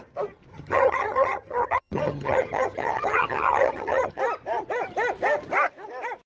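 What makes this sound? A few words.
dog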